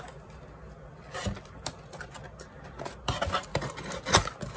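Cardboard mailer box being opened and handled: the lid flap folding back, with scattered scrapes, rustles and taps of cardboard, the sharpest one near the end.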